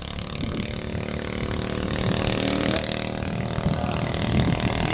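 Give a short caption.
Racing bangka's small gasoline engine, fitted with a 28mm UCR carburetor on test, running steadily at speed across the water.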